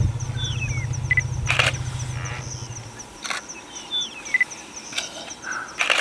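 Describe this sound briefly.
Outdoor wildlife ambience: insects chirring steadily on one high pulsing note, and a bird giving a short descending call a few times.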